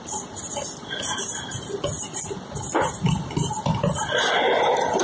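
Pen writing on paper: faint, irregular scratching strokes as a few words are written by hand.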